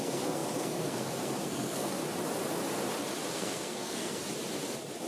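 Sea surf breaking and washing onto a pebble beach: a steady rushing noise.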